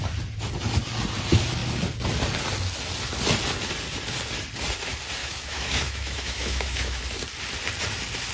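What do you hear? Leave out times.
Packing material rustling and crinkling with many small crackles as the next tooth is unwrapped. It runs continuously.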